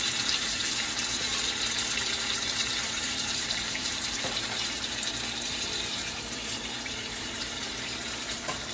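Marinated chicken leg pieces sizzling steadily in a little hot oil in a pan, with a couple of faint clicks.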